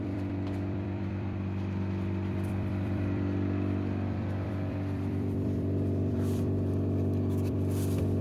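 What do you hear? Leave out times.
Steady low machine hum, holding several fixed pitches.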